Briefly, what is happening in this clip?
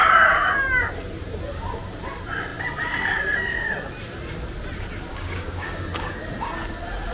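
Rooster crowing.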